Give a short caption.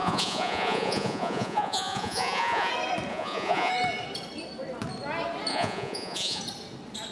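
A basketball being dribbled and bounced on a hardwood gym floor, repeated thuds under continual shouting and chatter from players and spectators, all echoing in a large gymnasium.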